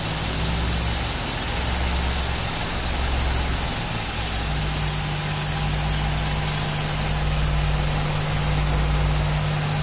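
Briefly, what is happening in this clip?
Engine-driven double air compressor for sandblasting running steadily.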